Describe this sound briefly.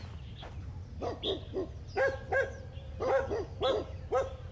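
Feral puppy barking.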